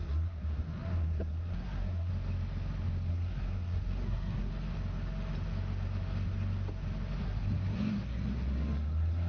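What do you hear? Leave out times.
Air-cooled flat-six of a 1983 Porsche 911SC, heard from inside the cabin as the car is driven at low speed; the engine note rises and falls several times.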